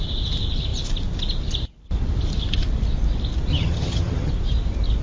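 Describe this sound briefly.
Birds singing and twittering in the background, with scattered light taps as a great spotted woodpecker pecks and chips at rotten wood, over a low steady rumble.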